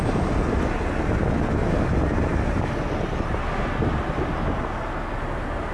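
Wind buffeting the microphone over the steady rush of a motorboat under way at sea, a little louder at the start.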